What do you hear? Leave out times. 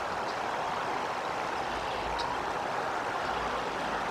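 Steady outdoor rushing noise, like running water.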